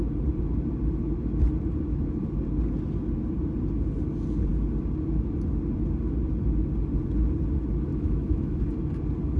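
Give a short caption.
Cabin noise of a Boeing 737-800 taxiing, heard from a seat behind the wing: a steady low rumble from its CFM56 engines at taxi idle and the wheels rolling, with a faint steady hum and a few light ticks.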